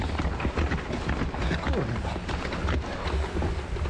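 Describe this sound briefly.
Wind buffeting the microphone of a camera on a mountain bike ridden at race pace over dirt and forest trail, steady throughout, with frequent small knocks and rattles from the bike running over bumps.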